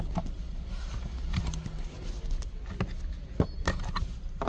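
Scattered light clicks and knocks of a plastic Midland BeeperOne GPS dog-collar beeper being handled and pulled off its charging cradle, over a low steady hum.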